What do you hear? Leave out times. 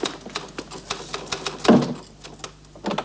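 Office typewriter keys clacking in a quick, irregular run.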